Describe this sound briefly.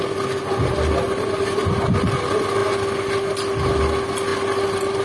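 A steady electrical hum, like a fan or appliance running in the room, with faint low thumps and small clicks of someone eating by hand and chewing.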